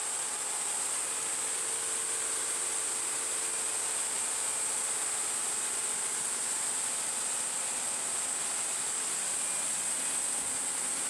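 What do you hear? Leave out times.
Cummins QST30 V12 diesel engine of an 800 kW generator set running steadily at its 60 Hz governed speed, with about 400 kW applied from a load bank.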